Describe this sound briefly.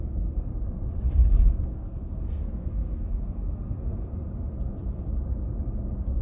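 A car driving on the road: steady low rumble of tyres and engine, with a few louder thumps.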